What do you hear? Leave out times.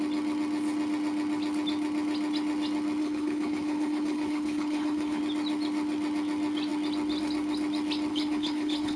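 A steady mechanical hum, the loudest sound.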